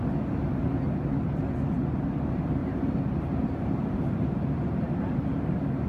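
Airliner cabin noise in cruise flight: a steady, deep, even hum of engines and airflow heard from inside the cabin.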